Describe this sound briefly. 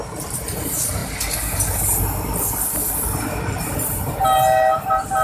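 Pakistan Railways diesel passenger train passing close by, its coaches rumbling over the track.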